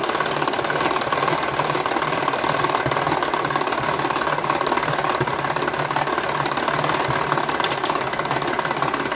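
Tupperware Whip 'N Mix hand-cranked mixer turned fast, its gears and beaters whirring steadily with a quick, even rattle as they whip eggs and sugar. The whirring stops suddenly at the end.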